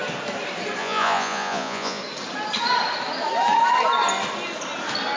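Basketball dribbled on a hardwood gym floor, with spectators' voices and shouts carrying through the large gym.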